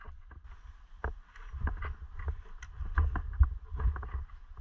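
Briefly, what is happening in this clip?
Airsoft electric guns firing full-auto.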